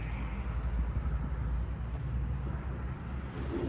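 Four-cylinder engine of a 2017 Holden Astra idling, a steady low hum.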